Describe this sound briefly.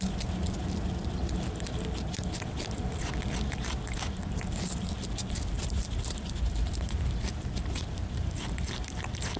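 Prairie dog biting and chewing a piece of Korean melon right at a lapel microphone clipped to it: many small sharp crunches and clicks of its teeth.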